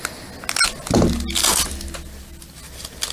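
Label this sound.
card pack wrapper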